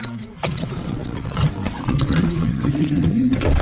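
Handling noise inside a car: a sharp click about half a second in, a low muffled voice, and a heavy thump near the end.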